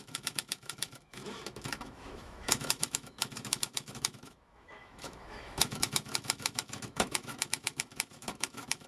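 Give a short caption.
1963 Olivetti Lettera 22 portable manual typewriter being typed on: fast runs of sharp key and typebar strikes on the platen, broken by a few short pauses.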